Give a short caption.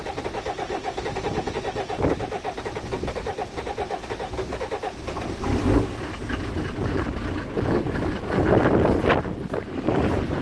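Cold start of a SsangYong 2.9-litre turbodiesel, a Mercedes-Benz copy, long stood and with its fuel just hand-primed.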